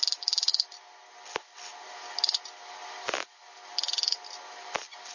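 Arc welder laying short tack welds on a metal intake pipe: four brief buzzing, crackling bursts, with a few sharp clicks between them.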